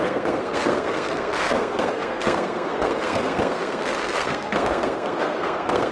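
Loud, continuous barrage of aerial fireworks bursting overhead: bangs and crackle follow one another with no break.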